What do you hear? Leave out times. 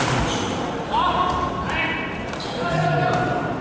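Badminton racket strikes on a shuttlecock during a rally.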